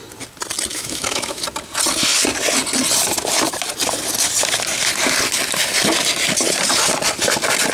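Crinkling and rustling of card packaging and cardboard as a stack of baseball cards and wrapped packs is pulled out of a box. It is faint at first and then a steady crackly rustle from about a second in.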